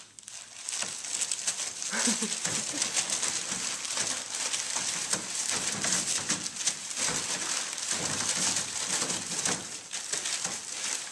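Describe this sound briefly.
Beagle puppies play-fighting on newspaper.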